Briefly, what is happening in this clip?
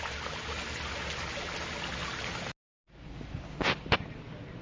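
Water splashing and trickling steadily from a landscaped garden water feature, spilling over rocks and out of bubbling urns and basins.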